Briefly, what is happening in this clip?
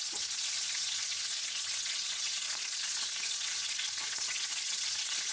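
Batter-coated prawns deep-frying in hot mustard oil in a wok, a steady dense crackling sizzle.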